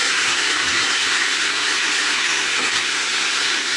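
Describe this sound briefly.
Onion, carrot and tomato sizzling steadily as they fry in a cast-iron skillet.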